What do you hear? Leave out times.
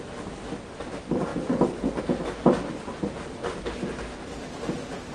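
A flat paintbrush dabbing and scrubbing oil paint onto a canvas: soft, irregular brushing scratches in short clusters.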